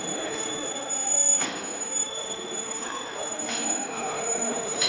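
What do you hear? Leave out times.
100 kW IGBT induction melting furnace running under power, giving a steady high-pitched whine over a mechanical hum. Three sharp clicks sound during it.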